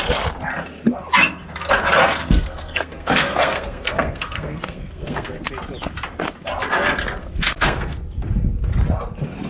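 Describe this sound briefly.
Repeated metal clanks and knocks as a steel engine hoist is handled onto a utility trailer.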